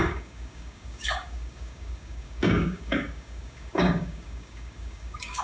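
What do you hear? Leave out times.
Rinse water poured and dripping from one small metal communion cup into another. Several short, sharp clinks and knocks come as the cups are handled and set down.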